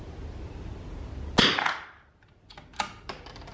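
A single .22 LR rifle shot firing Lapua Long Range ammunition: one sharp crack a little before the middle, with a short echo in the wooden shooting shed. About a second later come a few light clicks, typical of the rifle's bolt being worked.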